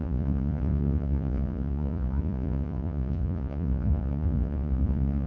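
Steady rain ambience with a deep continuous rumble underneath and faint scattered ticks.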